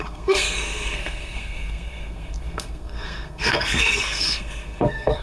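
Stifled laughter: breathy snorts and exhalations, with a louder burst of laughing about four seconds in and a few short clicks near the end.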